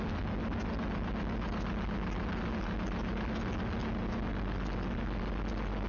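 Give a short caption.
Freshly built Ducati Monster S4R liquid-cooled L-twin engine, just started, running steadily without revving. Very loud, close to the microphone.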